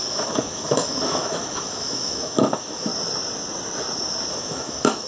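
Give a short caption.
Sharp knocks and clicks, five in all at uneven spacing, from the spin dryer's metal motor base being handled and shifted inside its plastic tub while its rubber mounts are fitted.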